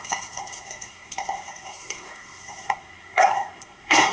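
Roasted cumin and coriander seeds tipped from a pan into a steel mixer-grinder jar, faint light ticks as they fall. Near the end come two sharp metal clanks about a second apart as the empty pan is put back on the gas stove.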